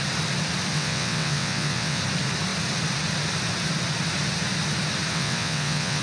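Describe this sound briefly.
Steady rush of a river waterfall, an even hiss with a low rumble underneath.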